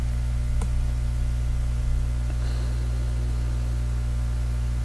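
Steady low electrical hum of room tone, with a single faint click a little under a second in.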